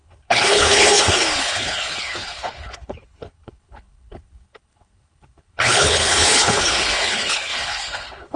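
Handheld circular saw cutting a board twice, each cut a short burst of the saw followed by the motor winding down, falling in pitch as it coasts to a stop. Light knocks and clicks between the two cuts.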